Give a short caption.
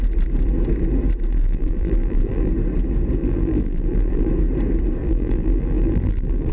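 Loud, steady wind rumble buffeting the microphone of a handlebar-mounted action camera on a road bike in motion, mixed with tyre noise on asphalt.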